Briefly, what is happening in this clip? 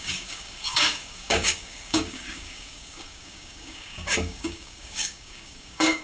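A spatula scraping and clinking against a stainless steel kadai and a steel plate while fried onions are lifted out of the pan.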